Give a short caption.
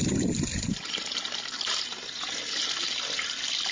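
Spring water trickling steadily from a metal pipe into a stone trough while fresh herbs are rinsed in a bowl of water.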